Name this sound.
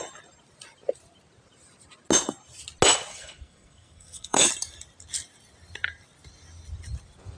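hammer on stone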